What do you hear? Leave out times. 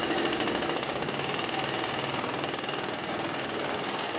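Hydraulic breaker of a Brokk 800 demolition robot hammering continuously as it chips slag from a steel ladle's mouth.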